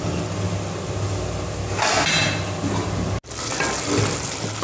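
Spiced water simmering in an aluminium pressure cooker, a light bubbling hiss over a steady low hum. About two seconds in comes a short, loud metallic clatter of the pot, and after a cut a few faint taps of a spatula against the pot.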